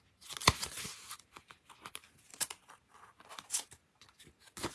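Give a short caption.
Sheet of paper being lifted, moved and slid over a journal page: intermittent rustling and crinkling.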